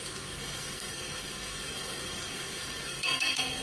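Lamb neck pieces sizzling gently in ghee in a pot, steady and low. About three seconds in, three or four sharp ringing clinks of a metal spoon.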